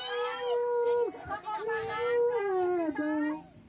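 A child singing long held notes, the last ones stepping down in pitch, with other voices faintly behind.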